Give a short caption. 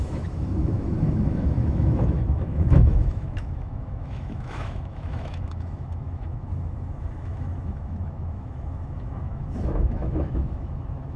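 Kintetsu 6020 series commuter train running, heard from inside the car: a steady low rumble with several sharp knocks from the wheels and car body.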